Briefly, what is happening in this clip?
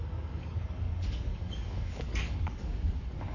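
Inside a city bus: a steady low rumble from the bus's engine and running gear, with scattered rattles and clicks from the interior fittings.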